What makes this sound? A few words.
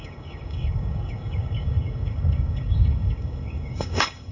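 softball bat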